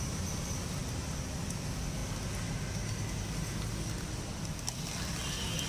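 Steady low rumble of street traffic, with no distinct events standing out.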